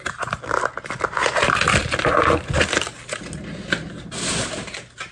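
Small toy packaging being handled and opened: crinkling and rustling with scattered clicks, and a short rustle about four and a half seconds in.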